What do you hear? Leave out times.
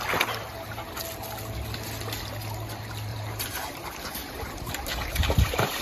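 Shallow stony stream trickling, with splashing and crunching as dogs step through the water and over the leaf-strewn bank.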